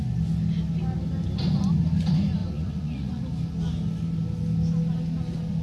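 A steady low hum or drone, with faint voices rising briefly about one and a half seconds in.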